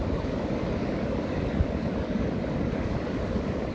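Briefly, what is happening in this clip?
Wind buffeting the microphone in an uneven low rumble, over the steady wash of surf breaking on a sandy beach.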